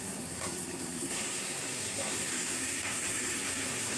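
Onion-tomato masala sizzling steadily in oil in a pan, with a few faint clicks of stirring, as boiled noodles are added to it.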